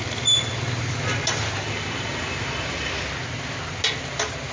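Metal spatula scraping and clicking against a flat iron griddle (tawa) of frying shami patties, with a brief metallic ring about half a second in and a few sharp knocks near the end, over a steady low background rumble.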